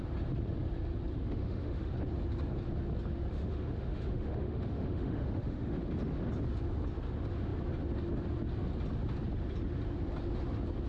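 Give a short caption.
GE D10E-250 diesel-electric locomotive running steadily under way: a continuous engine drone with a steady hum and the wheels running on the rails.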